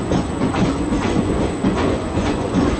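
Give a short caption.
Two passenger trains' coaches rolling past close by on adjacent tracks: a steady rumble with wheels clicking over the rail joints.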